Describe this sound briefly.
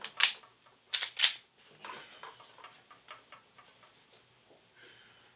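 A run of light clicks and knocks from objects being handled.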